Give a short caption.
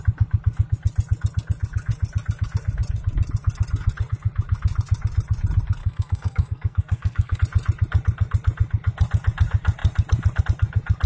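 Single-cylinder diesel engine of a two-wheel hand tractor chugging steadily while pulling a plough through dry soil, a rapid even train of exhaust beats.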